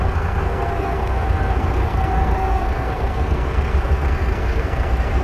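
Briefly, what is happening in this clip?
Diesel engines of several farm tractors running at low speed as they drive slowly past one after another, a steady low engine rumble.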